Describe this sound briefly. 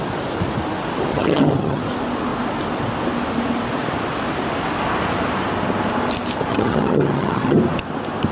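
Handling noise around a parked car over a steady hiss of room noise.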